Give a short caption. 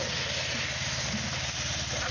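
Tomato puree sizzling in hot oil in a cooking pot while being stirred with a ladle. The ladle scrapes and clicks against the pot now and then over a continuous frying hiss.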